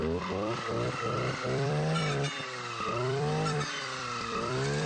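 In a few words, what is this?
brush cutter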